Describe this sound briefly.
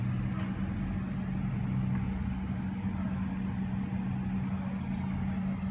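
A steady low mechanical hum.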